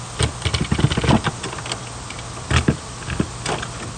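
Utility knife cutting through a plastic polymesh screen: short scratchy crunches in clusters, one group starting about half a second in and another near three seconds.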